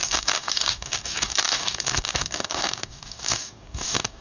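Foil Pokémon booster pack wrapper being torn open and crinkled by hand: a quick run of crackles and short rips.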